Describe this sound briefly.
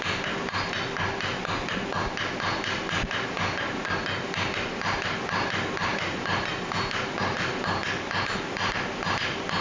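Rapid, evenly paced hammer blows on a white-hot steel block being forge welded onto an anvil body.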